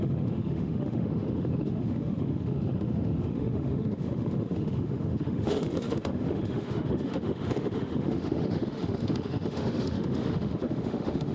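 Loud, steady wind rumble on the microphone with a vehicle running, as when riding along a road. It cuts off suddenly near the end.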